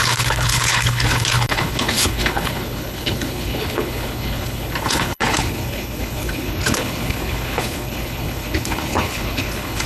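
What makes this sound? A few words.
induction cooktop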